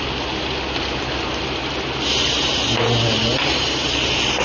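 Raw buffalo meat pushed off a plate with a spatula into a pressure cooker of onions frying in oil. About two seconds in, a steady sizzle starts as the meat lands in the hot oil. The spatula knocks against the plate or pot three times.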